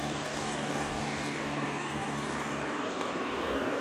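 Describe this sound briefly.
Road traffic going past close by: a bus, motorbikes and cars driving by with engine and tyre noise.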